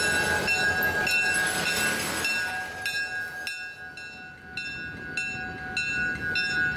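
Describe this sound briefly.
Two EMD diesel-electric road-switcher locomotives, a GP-38 and a GP-35, running close by as they pass slowly.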